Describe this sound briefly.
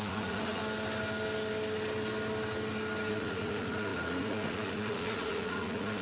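Freight train of tank cars rolling past.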